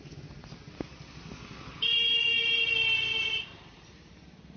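A vehicle horn sounds once: a single steady, high-pitched blast lasting about a second and a half, starting and stopping sharply. It plays over the low running of an engine.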